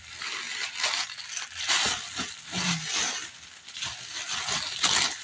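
Tissue paper rustling and crinkling in irregular bursts as a wrapped gift is pulled open by hand, louder in the second half.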